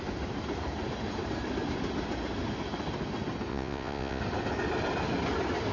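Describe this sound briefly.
Freight cars rolling past close by: steady rumble and clatter of steel wheels on the rails.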